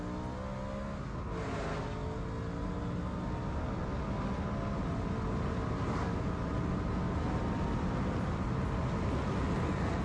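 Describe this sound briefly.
BMW M3 E92's 4.0-litre V8 accelerating hard, heard from inside the cabin.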